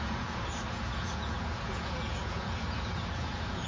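Steady background hiss and low hum with a few faint, brief bird chirps.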